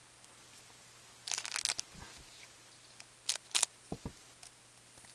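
2012 Parkhurst Champions hockey cards handled in gloved hands: a brief rustle of card stock sliding together about one and a half seconds in, then a couple of sharp snaps and soft knocks as the cards are flicked through.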